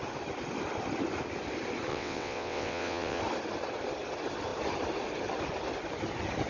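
Small waves breaking and washing up a sandy shore: a steady rush of surf.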